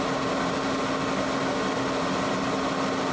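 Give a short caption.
Steady machine hum, like a fan running, with a constant low tone and a fainter higher tone over an even hiss.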